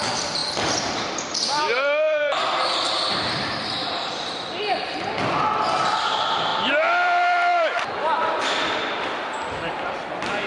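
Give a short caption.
Live basketball game sound in a large gym: the ball bouncing on the court, players and spectators calling out, and a few short shoe squeaks on the floor.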